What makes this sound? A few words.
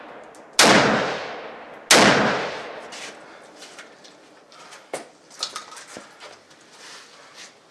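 rifle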